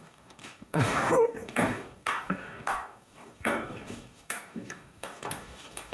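Table tennis rally: the celluloid-type ball clicking off rubber paddles and the table, about two hits a second. A brief louder pitched sound comes about a second in.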